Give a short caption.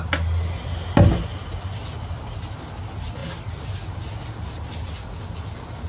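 Objects being handled on a workbench.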